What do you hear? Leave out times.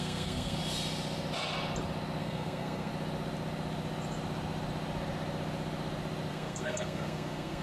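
A steady low engine hum, like a vehicle idling.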